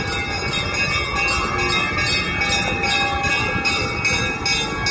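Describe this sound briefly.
Motor boat's engine running steadily under way.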